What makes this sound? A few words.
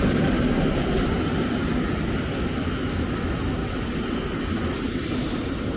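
train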